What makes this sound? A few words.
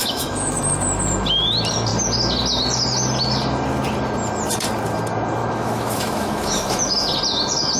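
songbird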